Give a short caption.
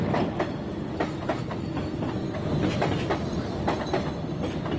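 Passenger coaches of a train rolling past, their wheels clicking irregularly over the rail joints.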